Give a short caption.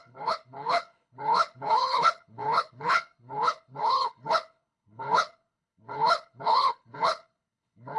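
Reed goose call blown in slow goose rhythm, moans and clucks with each note clean and breaking sharply upward in pitch.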